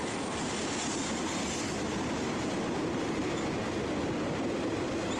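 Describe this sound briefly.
Two freight trains' cars passing at once, an intermodal train of trailers in well cars and a train of covered grain hoppers, in a steady loud rumble with wheels clacking over the rail joints and a faint high wheel squeal now and then.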